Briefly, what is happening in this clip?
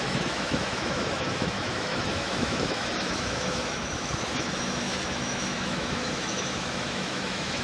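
Steady low drone of a fire truck's diesel engine idling, over the noise of city street traffic.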